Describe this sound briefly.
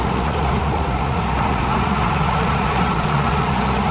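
Wind rushing over the microphone of a camera on a bicycle descending a road at speed: a loud, steady rush of noise, heaviest in the low end.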